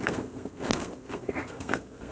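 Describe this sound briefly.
A folded-paper origami flasher tessellation being worked by hand.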